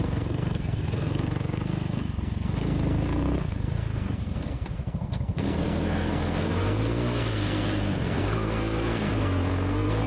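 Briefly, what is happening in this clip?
2017 Honda Grom's 125 cc single-cylinder four-stroke engine, through an Arrow X-Kone exhaust, revving up and down under load off-road, its pitch rising and falling with the throttle.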